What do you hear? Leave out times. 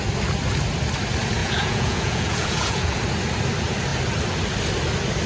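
Steady wind and sea surf, with the wind buffeting the microphone.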